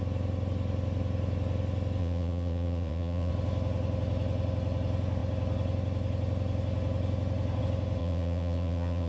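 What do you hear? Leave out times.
2013 Dodge Challenger SRT8's 6.4-litre 392 HEMI V8 idling steadily, heard from behind the car at its exhaust tips.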